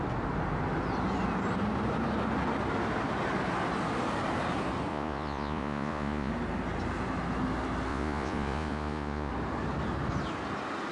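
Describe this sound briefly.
Road traffic.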